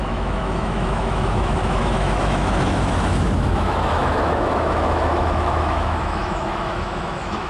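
Road traffic passing beneath a footbridge: a vehicle drives by underneath. Its rushing noise swells to a peak about halfway through and then fades.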